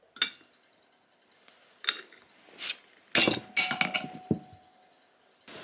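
Glass bottles and a wine glass clinking and knocking on a wooden table as they are handled and set down. There are single clinks in the first few seconds, then a quick cluster of knocks about three and a half seconds in, one of them ringing on briefly. Near the end a steady hiss begins.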